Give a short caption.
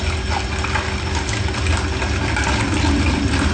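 Wire whisk beating a thin milky ice-cream mix fast by hand in a plastic bowl: a steady, soft liquid swishing with light clicks of the whisk against the bowl.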